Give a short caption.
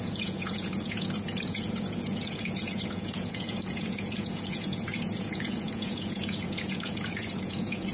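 Reef aquarium water trickling and dripping steadily, a constant patter of small drips and splashes over a steady low hum.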